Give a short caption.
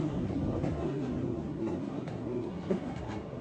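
Train running at speed, heard from inside the carriage.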